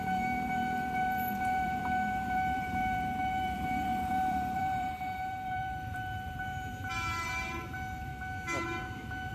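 Level-crossing warning alarm ringing steadily over the rumble of idling motorbikes. About seven seconds in, an approaching JR 205-series KRL electric commuter train sounds its horn, a one-second blast and then a short second toot.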